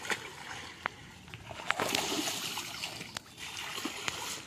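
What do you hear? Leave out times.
Water splashing and sloshing, with a few sharp splashes.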